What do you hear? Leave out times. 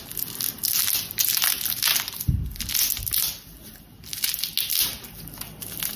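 Clear protective plastic film being peeled off a steel watch bracelet and case: intermittent crinkling and tearing crackles.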